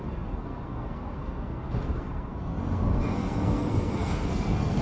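KTM commuter train running on the rails. It grows louder about three seconds in, when a high-pitched wheel squeal joins it.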